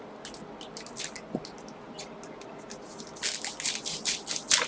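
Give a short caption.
Foil Pokémon booster-pack wrappers crinkling as a handful is handled and worked open.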